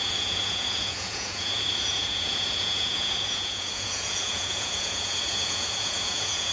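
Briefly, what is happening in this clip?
Night insect chorus of crickets or katydids.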